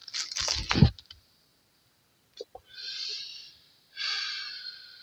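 A man smoking a cigarette breathes out in two long, faint sighs, the second fading slowly. Before them come some short handling knocks in the first second and two soft clicks.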